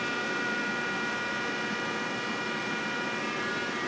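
South Bend G-26T engine lathe running with no cut: a steady mechanical hum with several high, even whining tones from the drive and gearing.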